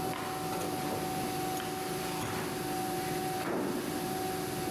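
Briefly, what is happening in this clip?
Steady workshop hum with a constant hiss, overlaid by irregular light clicks, taps and rubbing from hand work on thin aluminium aircraft parts.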